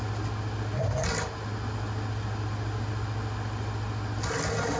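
A steady low hum with a brief knock about a second in. Near the end an electric drill starts, spinning a hickory dowel through a cutting die: a steady whirring that jumps up in level and keeps going.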